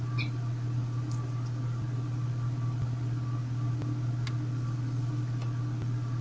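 A steady low hum, like a motor or an electrical hum, with fainter higher tones over it and a few faint clicks.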